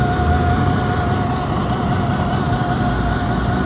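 Ikarbus diesel city buses idling at a stop, a low engine rumble under street noise, with a steady high whine running throughout.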